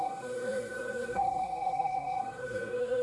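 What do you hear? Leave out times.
Railway level-crossing warning alarm sounding its repeating two-tone signal.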